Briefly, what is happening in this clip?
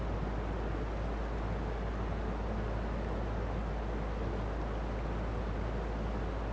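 Steady rushing noise, even and unchanging, with faint low tones underneath.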